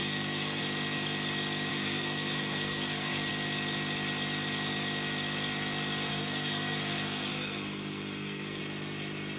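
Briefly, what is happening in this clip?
Hot air rework station's blower running steadily, a hum of several steady tones with an airy hiss.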